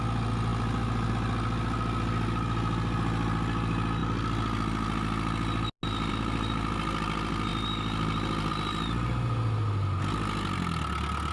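Massey Ferguson 440 tractor's diesel engine running under load as it pulls a loaded trailer through deep mud. The engine note drops and settles lower about two-thirds of the way in, and the sound cuts out for an instant near the middle.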